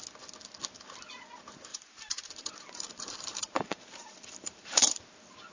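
Small metal clicks and clinks of hands handling the parts of a telescope's equatorial mount, with a couple of louder clicks in the second half.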